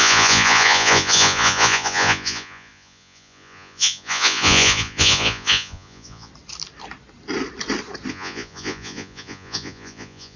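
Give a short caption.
Plastic snack wrapper on a Hershey's Cookies 'n' Creme Rounds package crinkling and tearing as it is handled and opened, in two long stretches with a short break between.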